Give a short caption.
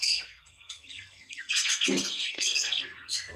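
Budgerigars chattering and chirping in quick high-pitched bursts.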